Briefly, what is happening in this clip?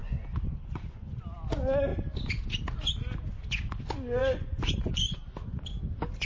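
Tennis rally on a hard court: sharp racket strikes and ball bounces throughout, with short voice sounds now and then between the shots.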